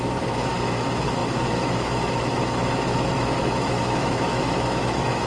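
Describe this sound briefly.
Steady whirr and hum of a running 8 mm film projector, even in level, with a faint steady tone under it.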